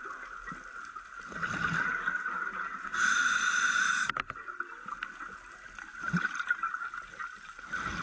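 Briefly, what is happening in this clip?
A scuba diver breathing through a regulator.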